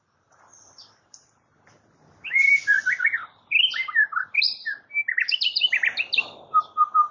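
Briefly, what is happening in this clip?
White-rumped shama (murai batu) singing varied phrases.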